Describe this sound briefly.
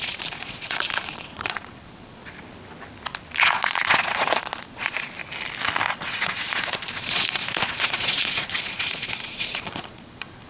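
Eggshells stuffed with dry, unsoaked floral foam being crushed by hand: shell cracking and foam crumbling in three bouts of crunching, each opening with sharp cracks.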